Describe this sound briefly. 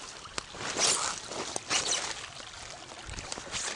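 Running footsteps splashing and squelching through a shallow forest stream and mud in waterproof sneakers.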